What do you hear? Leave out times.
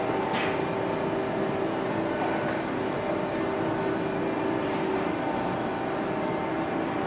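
Trumpf TruMatic 2020R CNC turret punch press running, a steady mechanical hum made of several held tones, with a scattering of sharp clicks and clunks at irregular times.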